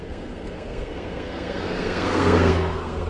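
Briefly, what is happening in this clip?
Steady wind and road noise on the microphone of a road bicycle. A motor vehicle approaches and passes close by.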